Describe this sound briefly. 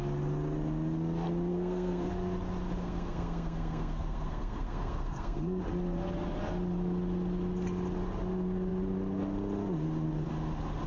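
BMW F80 M3's S55 twin-turbo straight-six driven hard, heard from inside the cabin. The engine note climbs in pitch under acceleration and drops sharply at each gear change, several times over.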